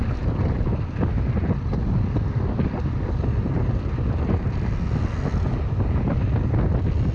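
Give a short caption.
Wind buffeting the camera microphone over the steady rumble of a Mondraker Dusk RR mountain bike's tyres rolling fast over a gravel dirt trail, with occasional clicks from the bike.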